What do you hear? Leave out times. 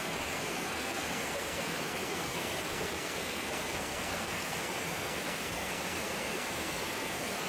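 Small waterfall and stream rushing steadily over rock cascades, a constant full-toned water noise.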